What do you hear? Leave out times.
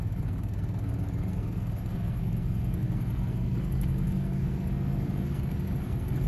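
1954 Ford Crestline driving at highway speed, heard from inside the cabin: a steady low engine and road rumble.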